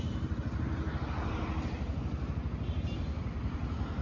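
Steady low rumble of a running vehicle moving along, with a fluttering low hum and no distinct events.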